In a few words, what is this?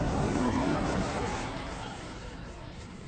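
ocean waves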